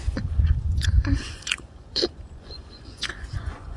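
Crunchy chewing and munching sounds, a scatter of short irregular clicks, standing for a horse eating grass. A low rumble runs under the first second and a half.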